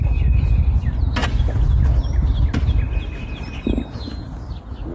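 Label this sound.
shovel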